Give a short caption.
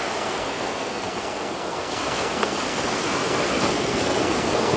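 Small waves breaking on a sandy beach, with foamy surf washing up the shore in a continuous rush that swells and ebbs.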